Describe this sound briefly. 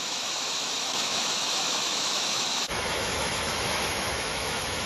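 Floodwater rushing and pouring over a weir: a steady, heavy roar of water.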